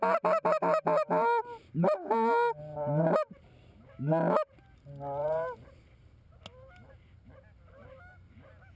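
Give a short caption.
Geese honking.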